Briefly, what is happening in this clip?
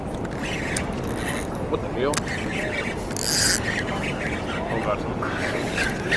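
Steady wind noise rushing on an action camera's microphone, with faint voices of other anglers under it.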